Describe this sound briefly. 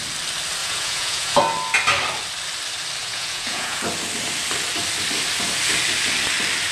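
Diced raw potatoes being added to tomato-onion masala frying in oil in a steel kadhai.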